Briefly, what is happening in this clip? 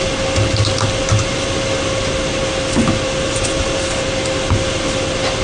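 Typing on a computer keyboard: irregular keystroke clicks in short runs, over a steady faint hum.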